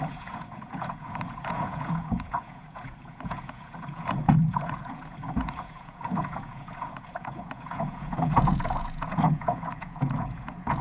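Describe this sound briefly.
Water rushing and splashing along the hull and outrigger float of a six-person outrigger canoe under way, with paddle strokes slapping the water in a rough, repeated rhythm.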